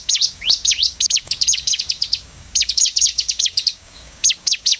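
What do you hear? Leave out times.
Bar-winged prinia (ciblek) singing.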